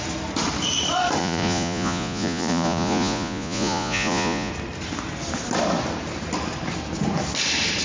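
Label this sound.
tennis ball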